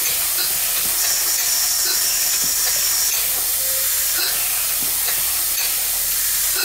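Stuart Twin Victoria twin-cylinder model steam engine slowing to a stop as its steam tap is closed. Its ticking beats spread out to a few irregular ticks over several seconds, with a thin steady hiss for a couple of seconds about a second in.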